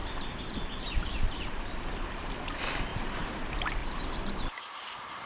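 Wind buffeting the microphone in a steady, loud rush with a low rumble, small birds chirping through it. About four and a half seconds in it drops suddenly to a much quieter outdoor background with faint birdsong.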